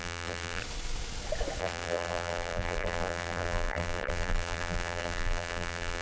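Muffled underwater sound of moving water picked up by a submerged camera: a low rumble with scattered clicks and pops, the sharpest about three and a half seconds in.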